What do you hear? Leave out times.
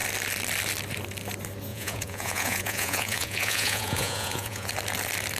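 Cellophane offcuts crinkling irregularly as they are scrunched and gathered into a bunch in the fingers.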